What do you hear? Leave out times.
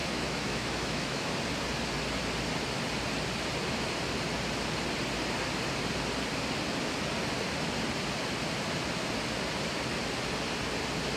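Steady, even rushing of water from an indoor waterfall and stream in a hotel atrium.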